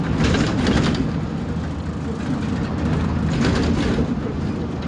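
Mercedes-Benz OM906LA inline-six diesel engine and ZF 6HP502C automatic gearbox of a 2008 MAZ 203 city bus running, heard from the wheel arch as a steady low drone. Two brief bursts of hiss come through, about half a second in and again about three and a half seconds in.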